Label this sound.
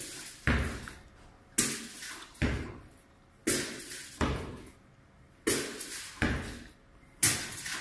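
impacts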